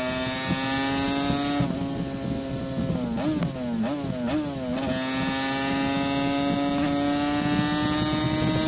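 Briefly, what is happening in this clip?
A 1984 Yamaha RD500's 499 cc liquid-cooled V4 two-stroke engine running under load at highway speed, heard from the rider's seat. The engine pitch climbs slowly and dips briefly several times.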